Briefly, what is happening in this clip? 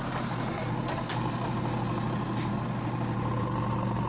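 JCB 3DX backhoe loader's diesel engine running steadily at work, with a few sharp knocks.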